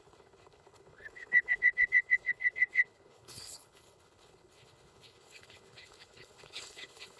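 A bird calling: a fast run of about a dozen short, clear notes on one pitch, lasting under two seconds. Near the end, a puppy pants and snuffles close to the microphone.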